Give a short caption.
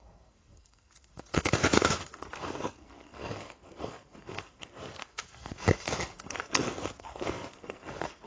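Hard ice crunching and crackling as a person bites pieces off a frosty block of frozen ice moulded in hexagonal cells and chews them.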